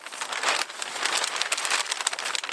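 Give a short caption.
Clear plastic sheeting crinkling and rustling as it is pulled down from a log shelter's doorway and dragged over the ground. It comes in long noisy stretches.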